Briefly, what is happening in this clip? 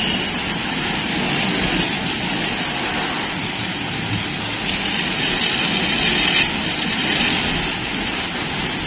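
High-pressure water jet from a pressure-washer lance blasting mud off a steel backhoe bucket: a steady spraying hiss that swells and dips as the jet sweeps across the metal.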